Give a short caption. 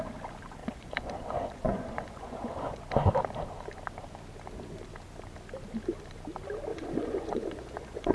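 Muffled water sounds picked up underwater: gurgling and bubbling movement of water, with a few sharp knocks.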